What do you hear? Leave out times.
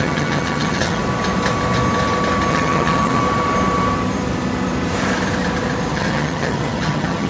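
Hydraulic fiber baling press running.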